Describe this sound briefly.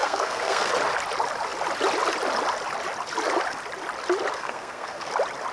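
Water gently lapping and trickling at the gravel shore of an alpine lake: a steady fine splashing with many small irregular splashes.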